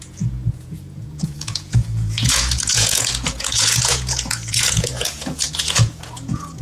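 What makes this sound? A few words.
card pack wrapper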